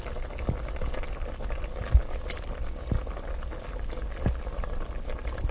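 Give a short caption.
Pot of chicken soup boiling, bubbling with scattered pops over a low rumble.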